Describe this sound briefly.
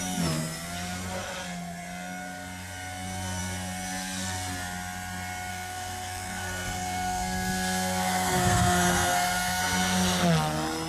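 Blade mCP X BL micro collective-pitch RC helicopter in flight: a steady high whine from its motor and rotors, its pitch sagging and recovering several times as it manoeuvres.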